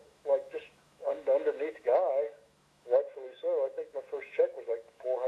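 Speech only: a person talking continuously, with the thin sound of a telephone line.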